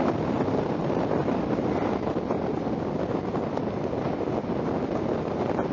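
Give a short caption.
Wind rushing over the microphone held out of the window of a Mk3 coach at speed, over the steady running noise of the train's wheels on the track.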